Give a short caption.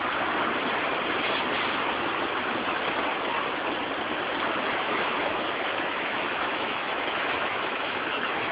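Steady rushing noise of tsunami floodwater surging through a town, carrying debris and wrecked buildings along, unbroken throughout.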